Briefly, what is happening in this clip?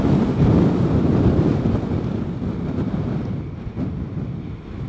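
Wind buffeting a helmet chin-strap microphone over the running noise of a Vespa GTS 300 scooter on the move.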